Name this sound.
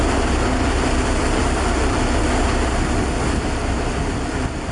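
crane engine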